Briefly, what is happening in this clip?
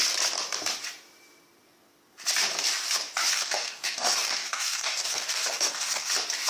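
Pug puppy's claws scratching and digging frantically at a cardboard box wall, a dense run of rapid rasping scratches.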